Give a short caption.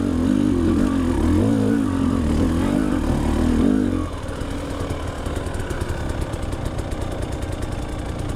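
Two-stroke single-cylinder engine of a 2018 KTM 300 TPI dirt bike, running steadily.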